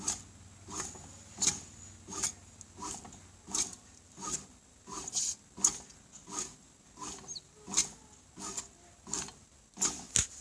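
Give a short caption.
Bread maker kneading soft, sticky hotteok dough.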